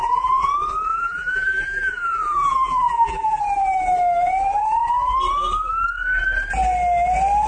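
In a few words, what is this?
siren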